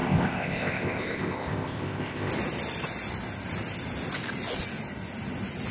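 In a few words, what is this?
freight train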